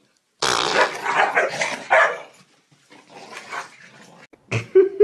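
A small dog growling and barking: a loud rough burst soon after the start, fainter growls in the middle, then a sharp knock and a pulsed low growl near the end.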